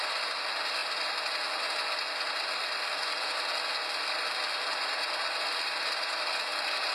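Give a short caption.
Soy protein chunk extrusion line running: a loud, steady mechanical rattle and clatter as the hot extruded chunks pile up.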